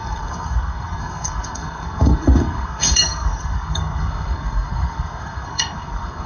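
Gel water beads and a serrated knife handled against a ribbed glass dish: light scratchy ticks, a few soft knocks, then a bright ringing clink on the glass about two and a half seconds in and a lighter clink near the end.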